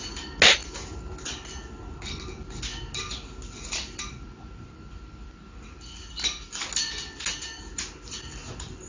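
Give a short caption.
An African grey parrot moving about its wire cage: faint scattered clicks and taps of beak and claws on the bars.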